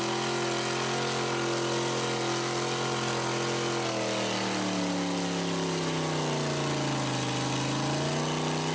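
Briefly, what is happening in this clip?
Mega mud truck's engine running at high revs, its pitch sagging and climbing again a few times, while its huge tires spin and throw mud with the truck bogged down in a deep mud pit.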